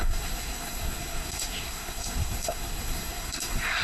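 About five sharp, faint clicks, scattered unevenly, from a computer input device being worked while editing on screen.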